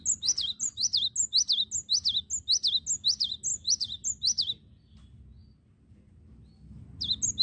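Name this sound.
songbird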